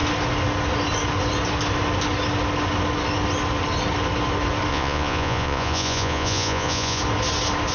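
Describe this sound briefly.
Compressed-air spray gun spraying die coating onto a gravity die.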